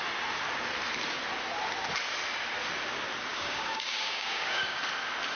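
Ice hockey play on a rink: a steady hiss and scrape of skate blades on ice, with a few sharp clacks of sticks and puck, the two loudest about one and a half and three and a half seconds in.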